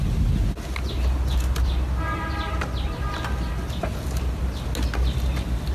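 Dry coconut husks knocking and rustling as they are loaded by hand into a clay stove, with a few sharp clicks. A bird calls briefly about two seconds in, over a low rumble.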